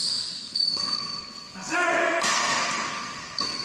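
Badminton rally: several sharp racket hits on the shuttlecock, sports shoes giving a thin high squeal on the court floor, and a voice calling out about halfway through.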